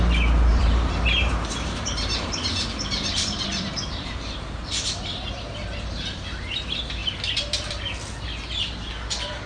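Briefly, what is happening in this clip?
A mixed flock of small aviary birds chirping, with many short, high chirps overlapping throughout.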